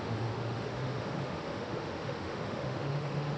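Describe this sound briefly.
Mountain stream flowing over rocks and gravel, a steady even rush of water.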